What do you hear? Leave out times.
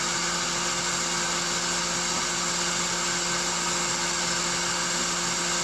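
Steady, unchanging machine hum of a fishing boat's engine-driven hydraulics running the power block that hauls the net up for stacking.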